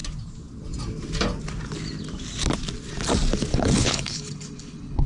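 Irregular knocks and crunching scrapes. The loudest cluster comes about two and a half to four seconds in, with one sharp knock near the end.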